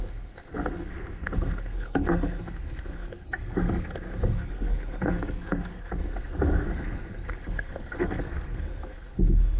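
Kayak paddle strokes on calm water: the blade dipping and pulling through the water with splashing and dripping, about one stroke a second, with a louder bump near the end.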